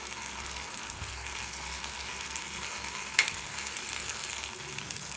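Oats dosa batter sizzling steadily in oil on a hot dosa tawa, with one sharp tap a little past halfway.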